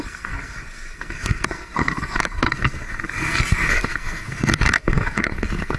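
Irregular clicks, knocks and rustling of six-point racing harness straps and buckles being pulled and adjusted in a Formula One car's cockpit, handled close to the microphone.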